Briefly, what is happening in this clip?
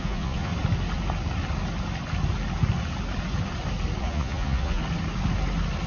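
Lake fountain jets splashing steadily onto the water surface, an even hiss, with a low rumble underneath.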